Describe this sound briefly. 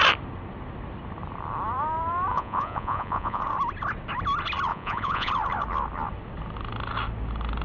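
Male pink-necked green pigeon calling.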